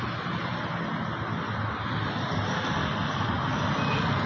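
Steady loud outdoor background noise, an even rumble and hiss with no distinct machine rhythm, with a short faint high beep about three and a half seconds in.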